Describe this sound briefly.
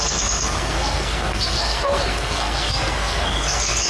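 Birds singing over a steady hiss.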